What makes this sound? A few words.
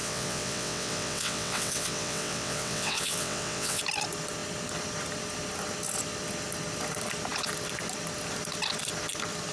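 radio chassis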